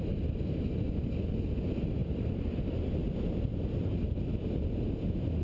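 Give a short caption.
Triumph motorcycle cruising at a steady road speed: engine running with wind rushing over the camera microphone, a steady low noise throughout.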